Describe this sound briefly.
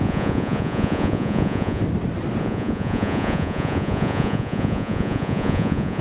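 Steady outdoor rushing noise that swells and eases a little, with wind buffeting the microphone.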